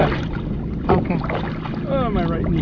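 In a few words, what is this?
jet ski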